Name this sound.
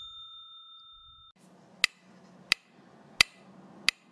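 sound effect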